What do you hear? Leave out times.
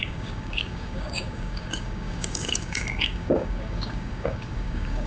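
Close-miked eating: a mouth chewing and biting food, with many small sharp clicks and wet mouth sounds.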